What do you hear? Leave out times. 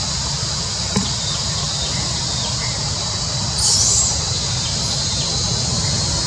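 Steady, high-pitched drone of an insect chorus in tropical forest.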